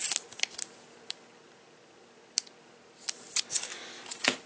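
Scattered sharp, light clicks and rustles of trading cards and a clear rigid plastic card holder being handled and set down on a table, with a quiet stretch in the middle.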